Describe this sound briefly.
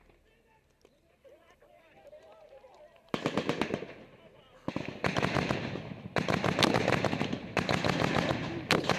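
Close-range rifle fire in a firefight.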